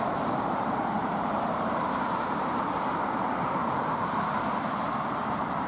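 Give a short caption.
Steady roar of road traffic passing close by, mixed with the jet engines of an Airbus A320 landing and slowing on the runway.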